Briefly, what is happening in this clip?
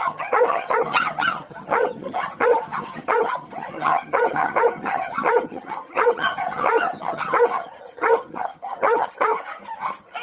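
Many dogs barking and yelping together.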